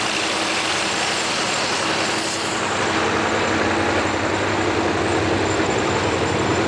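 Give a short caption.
GE diesel-electric locomotive's engine running as it pulls a passenger train away from a station, slowly getting louder as it draws near.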